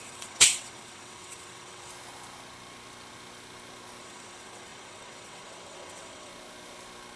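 Side cutters snipping through a LiPo battery's red lead wire once, a single sharp snap a little over half a second in, over a steady low hum.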